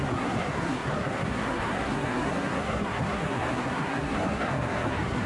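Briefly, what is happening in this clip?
Steady, loud rushing of a large waterfall in full flood and the whitewater torrent below it, crashing over the rocks.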